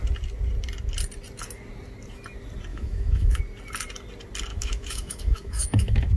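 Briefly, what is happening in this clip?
Light metallic clinks and rattles as the big-end cap and its bolts are worked off a VW 1.2 BMD engine's connecting rod by hand, over low handling thumps.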